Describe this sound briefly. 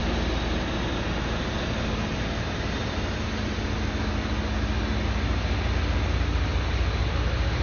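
A 2006 Cadillac DTS's 4.6-litre Northstar V8 idling steadily.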